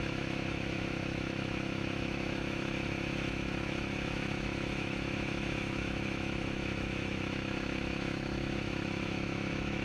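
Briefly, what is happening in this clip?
Yamaha sport quad's engine running at speed.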